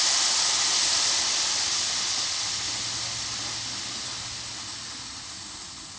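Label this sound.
steam locomotive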